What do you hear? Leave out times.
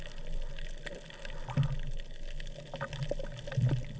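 Seawater sloshing and gurgling around a waterproof action-camera housing as it moves at and under the surface, sounding muffled.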